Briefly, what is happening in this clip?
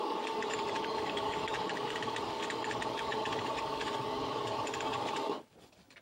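Hobby milling machine running a face mill across a metal block.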